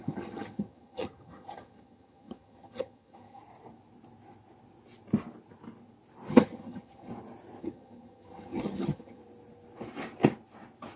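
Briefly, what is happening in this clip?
A folded cardstock paper mask being handled and turned.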